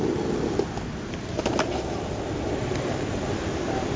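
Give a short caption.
Skateboard wheels rolling over rough asphalt.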